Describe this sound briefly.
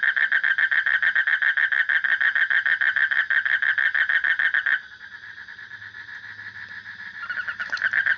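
A frog calling close by in a long, rapid pulsing trill.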